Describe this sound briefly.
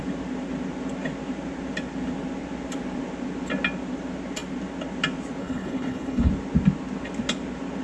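Scattered light metallic clicks and clinks of a hand tool and bolts being worked into a steel front differential skid plate from underneath a Jeep.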